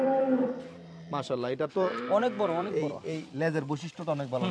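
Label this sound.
cow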